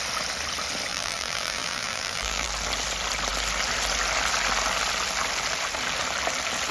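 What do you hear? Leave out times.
Chicken wings deep-frying in a pot of hot oil: the oil sizzling and bubbling steadily.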